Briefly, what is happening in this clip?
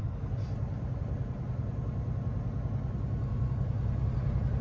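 Steady low drone of a Kenworth T680 semi truck's diesel engine and tyre noise heard from inside the cab while cruising at highway speed.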